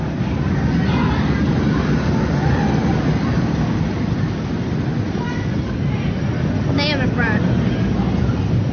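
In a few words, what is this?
roller coaster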